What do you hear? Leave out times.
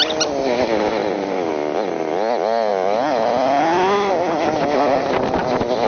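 Vehicle engine running under load.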